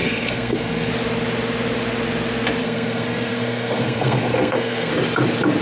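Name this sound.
hydraulic ram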